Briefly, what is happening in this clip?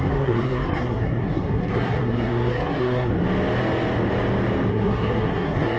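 Onboard sound of a dirt-track Sport Mod race car's V8 engine racing at full throttle.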